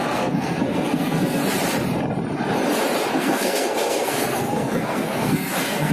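Steady, loud rumble of a passenger train running through a tunnel, heard from on board: wheels on the rails and running noise, with no pauses.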